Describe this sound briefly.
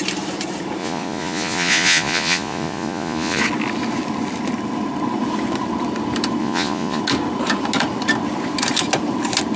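Car keys jangling on their ring with scattered sharp clicks as the ignition key is worked, over a steady low hum; there is no cranking, as the starter does not engage, which the owner puts down to an electrical problem.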